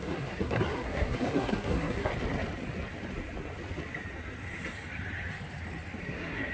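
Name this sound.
passenger train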